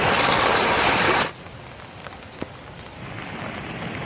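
Rain-swollen stream rushing over rocks, which cuts off suddenly about one and a half seconds in. A softer, steady hiss of rain follows, with a few drops ticking and one sharper drip near the middle.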